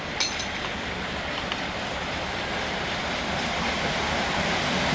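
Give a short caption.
Steam-hauled train approaching, its steady noise growing slowly louder as it nears.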